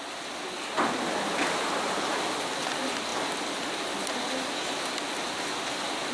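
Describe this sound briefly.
Steady, even hiss of railway-platform ambience.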